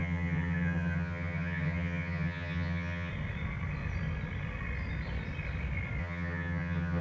Praha, Lublaňská
broken intercom at house entry
22 June 2011